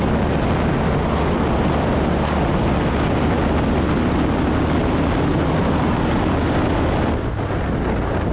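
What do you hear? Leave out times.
Motorcycle engine running at a steady cruising speed, under heavy wind rushing over the microphone.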